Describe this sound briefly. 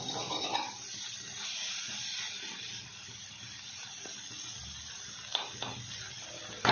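Steel spatula stirring and scraping drumstick-and-egg thoran around a metal kadai on high heat, over a steady sizzle from the frying food.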